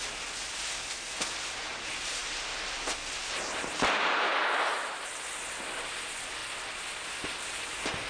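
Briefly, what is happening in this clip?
Firecrackers strung along a burning fuse.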